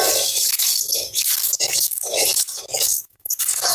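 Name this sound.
frying oil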